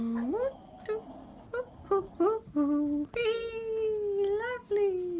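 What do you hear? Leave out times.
A young child's wordless vocalising.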